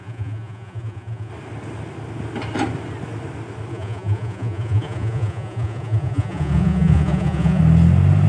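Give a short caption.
Heavy diesel engines of an excavator loading soil into a dump truck, running steadily.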